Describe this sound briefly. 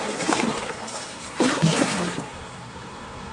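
Canoe paddle strokes in calm, shallow river water.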